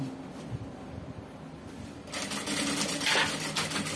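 An industrial sewing machine starts stitching about halfway through and runs fast with a rapid, even clatter. Before that there is only a faint hum and the fabric being handled.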